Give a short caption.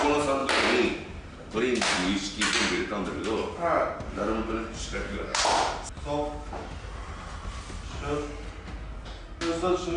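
Men's voices shouting and calling out in a sumo practice hall, mixed with several dull thuds, typical of wrestlers' feet stamping down during shiko leg lifts.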